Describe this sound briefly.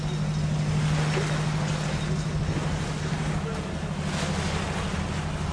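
A passenger ferry's engine running with a steady low hum as the boat comes into harbour.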